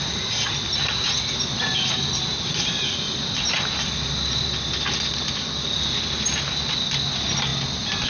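Crickets chirping steadily in the background, one high continuous trill, with scattered light clicks and creaks from a trampoline's springs and mat as a child bounces and tumbles on it, the sharpest click right at the start.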